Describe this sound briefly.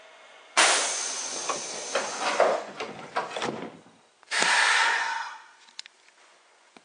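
Meitetsu electric train at a station stop: two chime tones.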